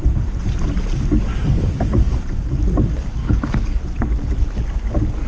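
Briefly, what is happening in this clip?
Wind buffeting the microphone over water lapping and slapping against a plastic fishing kayak's hull.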